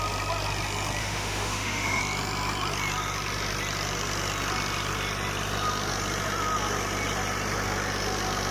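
New Holland Fiat 480 tractor's diesel engine running steadily under load while pulling a working rotavator through stubble, an even, unbroken engine note with the rotavator churning soil beneath it.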